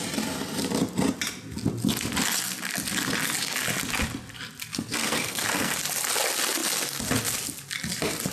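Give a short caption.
A cardboard box and its packing being torn open and handled.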